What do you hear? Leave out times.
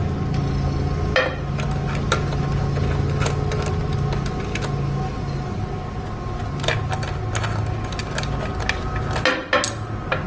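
Scattered clicks and light metallic clinks of screws, the CPU cooler mounting bracket and its metal backplate being handled and taken off a motherboard, over a steady low hum.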